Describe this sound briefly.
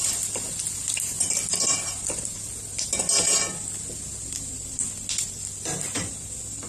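Small dried fish frying in hot oil in an aluminium wok: a steady sizzle, with a wire skimmer scraping and clicking against the pan as the fish are scooped out.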